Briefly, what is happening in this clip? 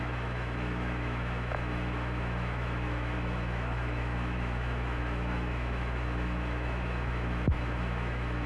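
Steady hum and hiss of an open air-to-ground radio channel, with a faint regular pulsing in the low hum. About a dozen sharp clicks fall at irregular intervals.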